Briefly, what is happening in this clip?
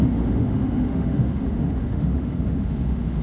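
Cabin noise inside a Boeing 737-900: a steady low rumble of the engines and airframe.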